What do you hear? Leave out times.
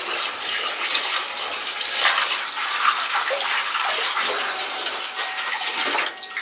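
Tap water running into a stainless-steel kitchen sink as vegetables are rinsed, with a couple of knocks as vegetables are set into a metal mesh colander.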